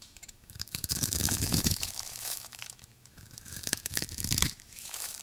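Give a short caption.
A knife cutting through a grid-scored bar of soap, the small soap cubes crunching and crumbling off in bursts.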